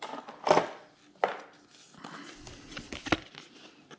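Packaging being handled on a wooden table while a printed card is taken out: three sharp knocks, the first two close together and a third near the end, with soft rustling in between.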